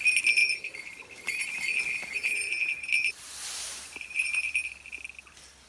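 Young bald eagle giving its high, thin chittering call in quick repeated notes, with a brief rush of rustling noise about three seconds in. The calling picks up again for a moment around five seconds and then stops.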